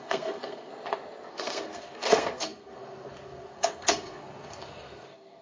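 A video cassette pushed into a professional S-VHS video deck: a string of clicks and clunks as the tape slides in and the loading mechanism takes it, loudest about halfway through, then two sharp clicks about three and a half seconds in, over the deck's steady hum.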